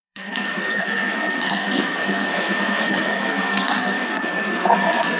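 Steady background hiss with a thin, high, constant whine, starting just under half a second in, with a few faint clicks.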